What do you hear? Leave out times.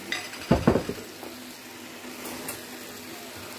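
Chicken and vegetable stir-fry sizzling in a frying pan, stirred with a utensil that knocks and scrapes against the pan now and then.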